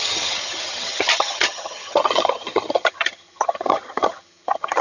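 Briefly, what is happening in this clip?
Wind noise buffeting the microphone of a camera on a moving bicycle.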